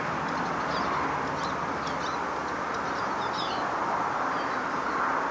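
Steady hum of road traffic, with faint short high chirps of small birds twittering at the feeder between about a half and four seconds in.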